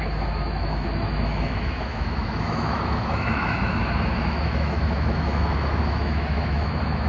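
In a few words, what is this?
vehicle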